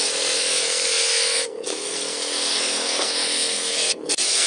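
Liquid nutrient hissing out of a sprayer wand's nozzle onto the soil at the base of soybean seedlings, over a steady hum from the sprayer. The spray breaks off briefly about 1.5 s in, again about 4 s in, and near the end, as the nozzle is moved from plant to plant.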